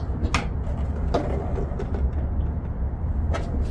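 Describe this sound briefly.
A handful of light knocks and clicks as a flat screen panel is handled and lifted out of an arcade cabinet, over a steady low hum.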